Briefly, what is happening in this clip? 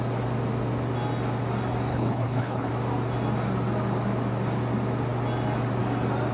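Paint-booth air equipment running: a steady motor hum with a strong low drone and a constant hiss of moving air.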